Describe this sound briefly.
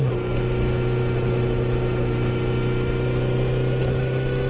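Kawasaki Z900RS inline-four engine on its stock exhaust, running steadily at highway cruising speed, with wind rushing over the bike.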